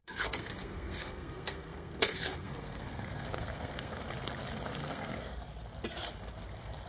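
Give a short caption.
Metal spatula scraping and clacking irregularly against an aluminium kadai as food is stirred, with frying sizzle underneath.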